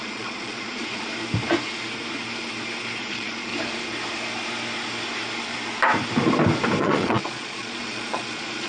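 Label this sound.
water tap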